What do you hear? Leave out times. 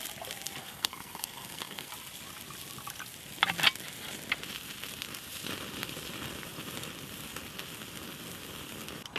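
Water poured from a bottle into metal camping mugs.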